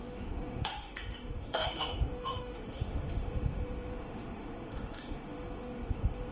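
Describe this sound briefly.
Metal spoon and fork clinking and scraping against a ceramic bowl and plate while eating rice.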